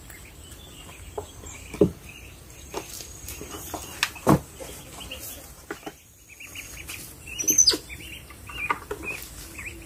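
Mostly quiet, with a few sharp light taps, the loudest two about two and four seconds in, and faint high chirps scattered through.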